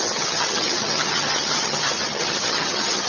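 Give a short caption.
Water gushing out of a fish-stocking tank's outlet, pouring down a black plastic tarp chute and splashing into a lake in a steady rush as the fish are released.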